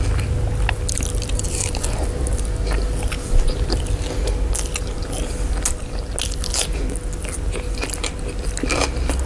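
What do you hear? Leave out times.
Close-miked chewing and wet mouth clicks of a person eating mansaf (rice with jameed yogurt sauce) by hand.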